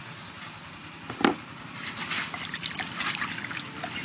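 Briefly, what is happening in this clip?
Raw squid tipped into a metal basin of water and washed by hand: splashing and sloshing water.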